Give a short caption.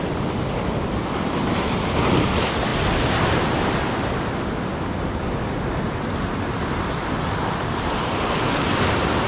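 Ocean surf breaking and washing up over the sand.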